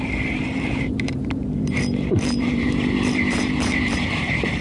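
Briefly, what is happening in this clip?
Small 1000-size spinning reel being cranked, a steady whir that repeats with each turn of the handle, over a steady low engine-like hum.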